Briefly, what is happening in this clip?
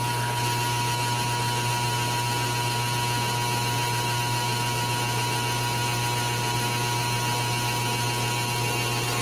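Steady electrical hum, a low drone with a thin higher tone above it, unchanging throughout.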